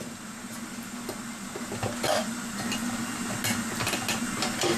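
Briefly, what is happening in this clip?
Clicks and taps of a Master Crafters clock's metal back plate being worked loose and popped off by hand.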